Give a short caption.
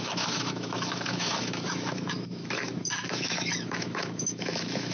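Plastic packaging crinkling and rustling in irregular crackles as a black plastic mailer bag is handled and pulled off a bubble-wrapped parcel by hand.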